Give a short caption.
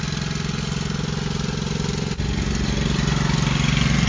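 Ratchet and socket driving the radio's anti-theft screws back into its mounting brackets.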